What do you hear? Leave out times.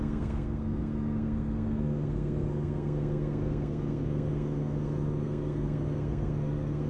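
Freightliner Classic XL semi truck's straight-piped diesel engine running steadily under way.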